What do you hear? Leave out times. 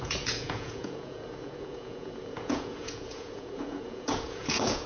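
Hands handling a hard black Panini Flawless briefcase card box: scattered clicks, taps and knocks of fingers and objects against the case.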